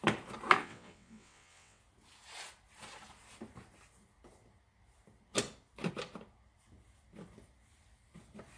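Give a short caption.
Hard plastic cowl panel being handled and pressed into place under the windshield, with scattered knocks, clicks and scraping of plastic.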